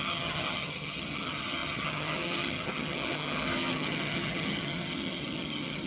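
Dirt bike engine running on a dirt track, its pitch falling and rising as the throttle is rolled off and opened again, over a constant noisy rush.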